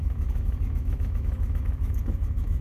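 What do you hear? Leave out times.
A 1969 Chevrolet Camaro's engine running, with a deep low rumble.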